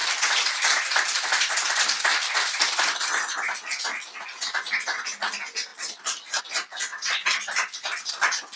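Audience applauding: dense clapping at first that gradually thins out into scattered single claps and dies away near the end.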